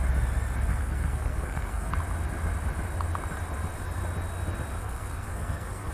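Wind on the microphone: a steady low rumble that eases a little after a few seconds.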